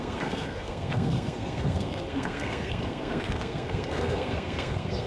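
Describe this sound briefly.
Footsteps on granite steps and gritty sand, irregular scuffs and steps, with other visitors talking indistinctly in the background.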